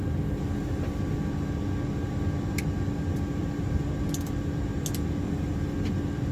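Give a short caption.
Steady cockpit hum of a Boeing 737-800 at low power on the stand, a constant rushing noise with several steady tones through it. A few sharp clicks sound now and then.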